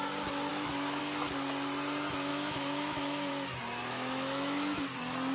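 Car engine held at high revs during a burnout, a wheel spinning and squealing on gravelly ground. The revs sag about three and a half seconds in and climb back up.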